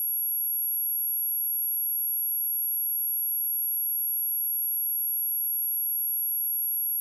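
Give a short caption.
A pure 11,311 Hz sine-wave test tone: a single very high, steady whistle held at constant pitch and level, used to test speakers or headphones and to shake dust and water out of a speaker.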